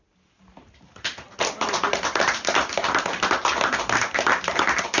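A small audience clapping, starting about a second in after a brief hush and quickly building to steady applause.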